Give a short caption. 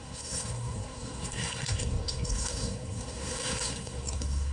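Hands squeezing and tossing shredded red cabbage in a stainless steel colander: crunchy rustling of the leaves with light scrapes and taps on the perforated metal.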